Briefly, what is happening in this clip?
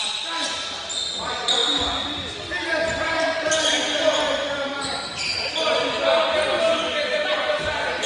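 Indoor basketball game: a basketball bouncing and thudding on a hardwood gym floor, with players and spectators calling out and talking. The sound echoes in the hall.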